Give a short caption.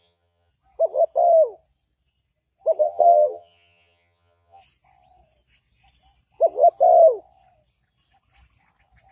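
Spotted dove cooing.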